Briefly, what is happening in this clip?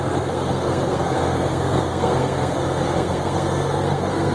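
Piston engine and propeller of a single-engine high-wing light aircraft running steadily, heard from inside the cabin on the approach to land.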